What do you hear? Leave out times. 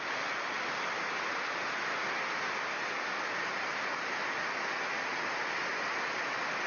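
Torrent of floodwater rushing down a swollen channel: a loud, steady rushing noise.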